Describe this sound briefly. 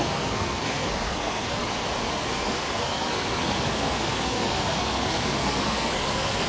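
Steady rush of flowing water, unbroken throughout.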